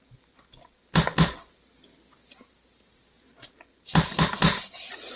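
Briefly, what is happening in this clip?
Clear acrylic stamp block tapping on an ink pad and pressing onto cardstock.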